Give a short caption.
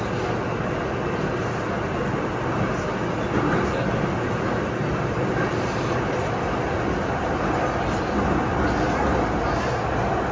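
Beijing Subway Line 10 train running underground between stations, heard from inside the car: a steady rumble of wheels and traction equipment.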